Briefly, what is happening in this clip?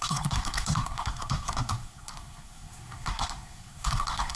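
Typing on a computer keyboard.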